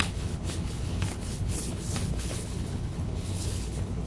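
Folded paper airplane rustling and rubbing under the fingers as its creases are pressed and handled, with a few faint crisp ticks of the paper.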